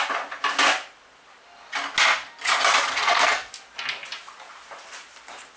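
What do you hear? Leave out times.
Close rustling and clicking from hands handling things near the microphone.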